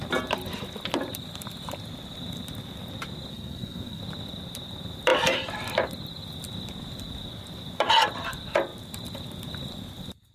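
Metal utensils clinking and scraping against stainless steel bowls and cooking pots as food is served, in two short clusters about five and eight seconds in. A steady high-pitched insect drone runs beneath, and the sound drops away suddenly near the end.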